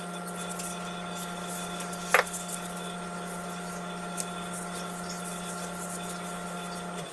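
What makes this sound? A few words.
hum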